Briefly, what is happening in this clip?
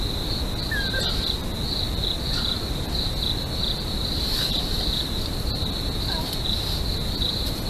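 Crickets chirping steadily in a continuous, evenly pulsing high trill, over a low steady background hiss.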